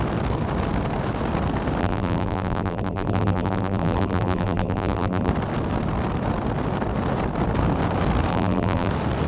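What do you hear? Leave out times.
Steady rush of wind over the microphone of a car-mounted camera moving at about 40 km/h, with the car's road noise underneath.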